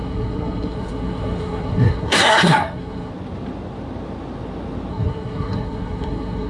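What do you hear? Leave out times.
Mercedes-Benz Actros truck's diesel engine running steadily, heard from inside the cab.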